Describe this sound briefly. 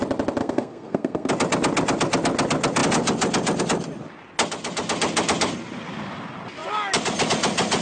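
M2 Browning .50 caliber heavy machine gun firing belt-fed in long bursts, about five of them separated by short pauses.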